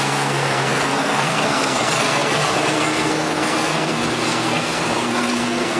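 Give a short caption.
Race pickup truck's engine running steadily as it circles a dirt oval.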